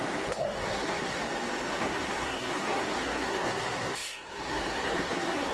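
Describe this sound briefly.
A Haas VF-2D vertical machining center running, a steady mechanical hum with a faint whine.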